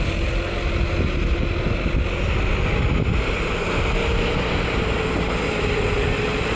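John Deere four-wheel-drive tractor engine running steadily as it works a flooded paddy, its pitch holding and then rising slightly over the second half. Heavy wind buffets the microphone throughout.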